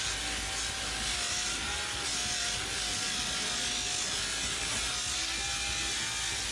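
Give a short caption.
Angle grinder running steadily under load, grinding built-up crud off the inside of a car's rear wheel well. Its whine wavers slightly in pitch as the disc is worked against the surface, over a constant gritty hiss.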